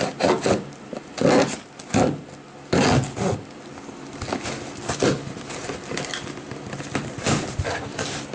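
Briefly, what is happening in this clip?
Knife cutting through packing tape on a cardboard box, with irregular scraping, tearing and crackling of tape and cardboard as the box top is worked open. A faint steady hum runs underneath.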